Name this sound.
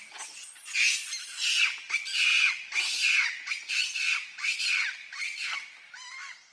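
animal calls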